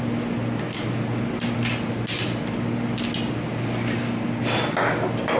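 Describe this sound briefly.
Scattered light clicks and clinks as the metal crank handle of a Sizzix Big Kick die-cutting machine is handled and laid down on a wooden table.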